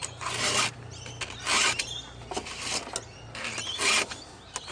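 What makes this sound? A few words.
chainsaw file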